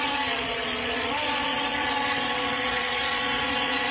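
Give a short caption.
Quadcopter drone's propellers humming overhead, the pitch of the hum shifting up and down several times as it changes throttle.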